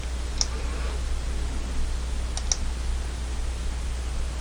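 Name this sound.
computer mouse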